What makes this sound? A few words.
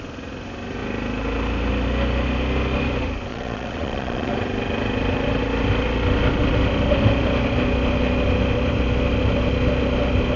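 motorcycle engine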